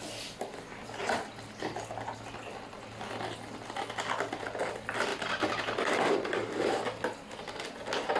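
Packaging of a handheld gimbal being opened and handled: scattered small clicks and rustles of the box and its contents, busiest a little past the middle.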